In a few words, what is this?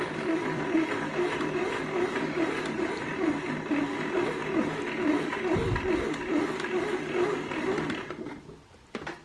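toy washing machine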